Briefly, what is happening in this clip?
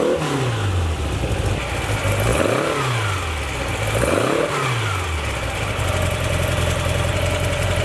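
Porsche 914 1.7/1.8 air-cooled flat-four running through a factory-style exhaust.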